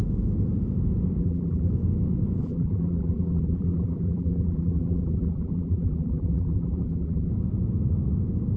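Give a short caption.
Inside the cabin of an Airbus A320-family airliner at takeoff power.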